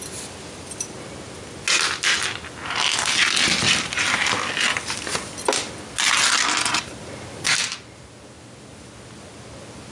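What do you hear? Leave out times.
Lanyard's metal clip clinking and skittering on a hardwood floor as a kitten plays with it: scattered clicks.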